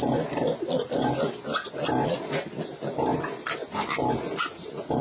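Sow grunting while her piglets suckle: a steady run of short, low grunts, one or two a second, the rhythmic nursing grunts a sow makes during milk let-down.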